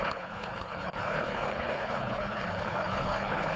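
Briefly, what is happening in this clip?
Multirotor drone's motors and propellers running steadily with a loud buzz, the pitch wavering slightly as the craft holds and shifts position.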